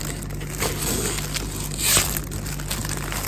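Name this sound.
plastic bag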